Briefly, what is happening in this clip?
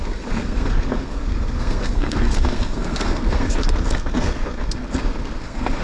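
Mountain bike being ridden over a rocky, gravelly trail: tyres crunching on loose stones, with frequent short clicks and rattles from rocks and the bike, over a low rumble of riding and wind.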